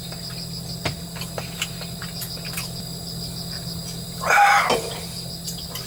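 Crickets chirping steadily with a low hum underneath. About four seconds in, a short loud breathy exhalation from a man who has just taken a drink, followed by a light click.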